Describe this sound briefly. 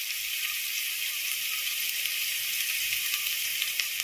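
Sliced onions, ginger-garlic and whole spices sizzling steadily in hot oil in a steel pot, being fried until they turn reddish.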